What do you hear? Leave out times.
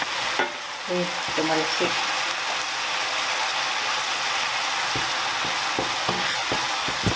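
Garlic and ginger paste sizzling steadily in hot olive oil in a frying pan, frying toward golden.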